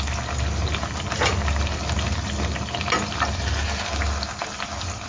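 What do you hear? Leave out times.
Semolina pua shallow-frying in hot oil: a faint, steady sizzle with scattered small pops and crackles.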